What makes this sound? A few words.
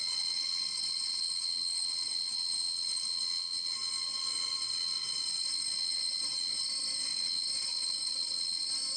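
CNC router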